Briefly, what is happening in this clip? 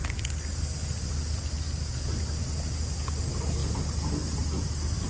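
Steady forest ambience: a constant high insect hum over a low rumble.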